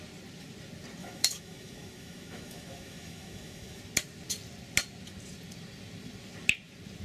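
A metal spoon stirring a bowl of chili dipping sauce, clinking sharply against the ceramic bowl about five times at uneven intervals, over a low steady background hiss.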